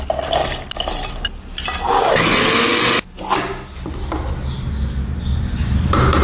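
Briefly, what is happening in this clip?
Soaked chana dal and grains being handled in a glass bowl with water: the grains clatter against the glass while water sloshes and pours. It starts as a run of short strokes and moves to longer stretches of splashing and pouring.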